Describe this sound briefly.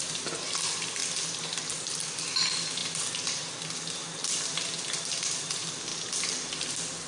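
Sliced onions and whole spices with bay leaves sizzling in hot oil in a pot, a steady frying hiss.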